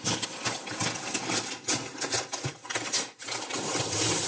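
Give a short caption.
Paper mailer bag crinkling and rustling as it is handled and turned over, with irregular sharp crackles and taps throughout.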